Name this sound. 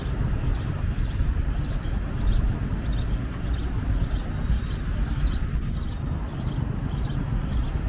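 chirping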